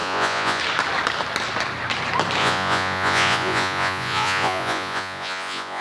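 Several hemp-rope whips cracking over and over, with sharp cracks coming irregularly several times a second over the voices of a crowd.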